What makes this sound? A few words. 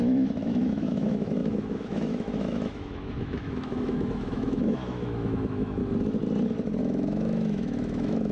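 dirt bike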